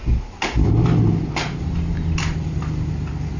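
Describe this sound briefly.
Roller skate wheels rolling on pavement: a few sharp clicks.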